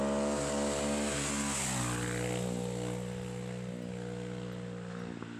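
Single-cylinder four-stroke supermoto motorcycle engine held at steady high revs, its pitch dropping about one and a half seconds in. Near the end the steady note fades and gives way to uneven pops.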